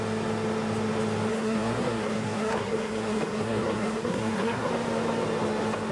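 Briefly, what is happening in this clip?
Caterpillar 963C tracked loader's diesel engine running under load, a steady low hum, as the machine pushes sod and dirt with its bucket.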